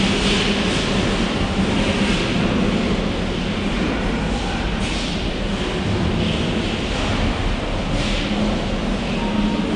St. Giles' Cathedral, Edinburgh, UK - The Albany Aisle: A chapel for silence a prayer
Recorded with a pair of DPA 4060s and a Marantz PMD661
27 February, ~11:00